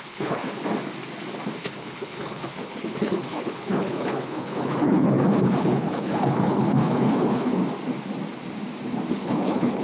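Thunder rumbling: a sudden onset about half a second in, then rolling, with its loudest crack-like swell about halfway through before it keeps grumbling on.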